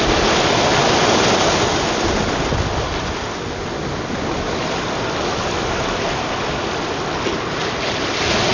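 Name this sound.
ocean waves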